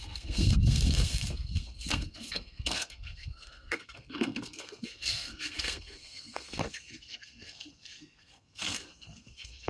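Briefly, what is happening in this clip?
Cured polyurethane expanding foam being cut and scraped off wooden coop boards with a blade.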